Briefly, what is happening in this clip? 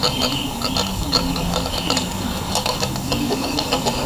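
Long feeler gauge blade being slid in and out under a rocker arm on a Honda B18C1 engine: faint metallic scraping and light clicks.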